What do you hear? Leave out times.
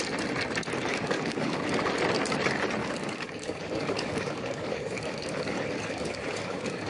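Plastic toy trucks' wheels rolling over rough concrete, a steady clattering rattle of many small clicks.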